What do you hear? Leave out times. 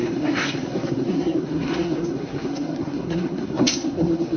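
Paper towels rustling and crinkling as they are pressed and patted onto raw chicken breasts to dry them, over a steady low hum.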